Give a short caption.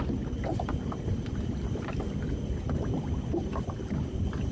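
Steady low rumble of wind and water with irregular clicks and knocks of gear being handled.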